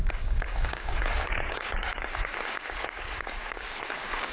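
Audience applauding, with many separate hand claps standing out, thinning and getting quieter toward the end.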